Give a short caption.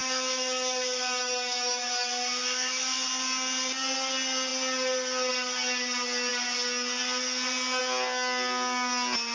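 Electric palm sander running against the painted gas tank with a steady pitched motor hum.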